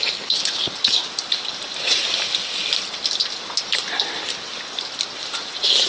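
Eating sounds: a rapid scatter of small wet smacks and clicks from mouths chewing and fingers scooping rice off steel plates, with one sharper knock near the end.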